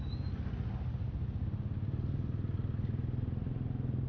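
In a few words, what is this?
motorcycle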